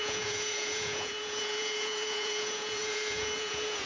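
VacLife VL189 cordless handheld vacuum running with a steady whine, with gritty scraping as its nozzle is worked over carpet and vinyl floor picking up spilled sand. Near the end the whine falls in pitch as the motor winds down.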